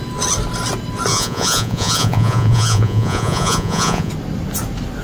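Axial SCX24 micro RC crawler on the move: irregular scratchy rasping of its tires and chassis over the course, over a faint low hum from its motor and gears that swells in the middle.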